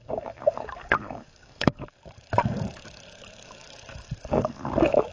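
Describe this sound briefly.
Underwater sound picked up by a diving camera.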